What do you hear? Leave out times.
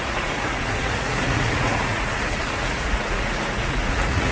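Heavy rain falling on wet pavement, a steady hiss that grows brighter or duller abruptly a few times.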